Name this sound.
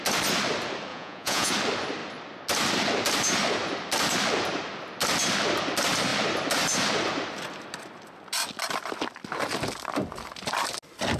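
rifle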